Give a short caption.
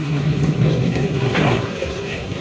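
Milk poured from a carton in a steady thin stream, splashing into the liquid in an aluminium pressure cooker pot.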